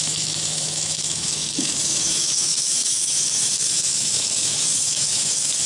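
Raw turkey wings sizzling on a hot, oiled cast iron grate over charcoal: a steady crackling hiss that grows louder about two and a half seconds in.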